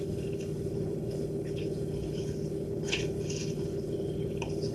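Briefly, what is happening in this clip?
Hands squeezing and twisting a whole lemon, giving faint soft squishes and crackles now and then, over a steady low hum.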